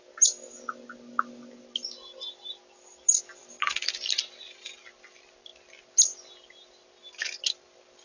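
A chickadee bathing in a shallow birdbath, splashing in two brief flurries, with three sharp, high chirps spaced about three seconds apart.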